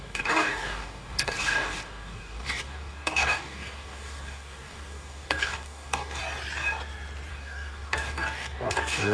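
Metal spatula stirring and scraping thick crab roast masala around a metal pot, with irregular scrapes and clinks. A low sizzle of the masala frying in coconut oil runs beneath.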